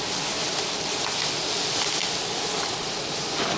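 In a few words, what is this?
food preparation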